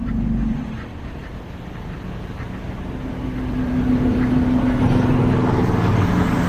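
A motor vehicle engine running nearby with a steady low hum, growing louder from about three seconds in.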